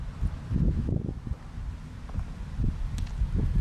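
Wind buffeting the microphone in irregular low gusts, with rustling handling noise as the camera is moved.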